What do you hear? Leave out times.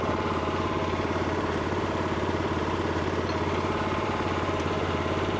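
The small engine of a Burro walk-behind forklift running steadily with a rapid, even beat.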